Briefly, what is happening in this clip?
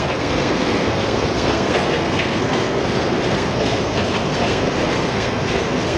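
Freight train passing close by, a steady loud rolling rattle of wheels on rails.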